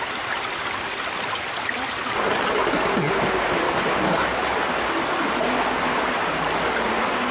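Shallow woodland stream trickling steadily. About two seconds in, the water noise gets louder.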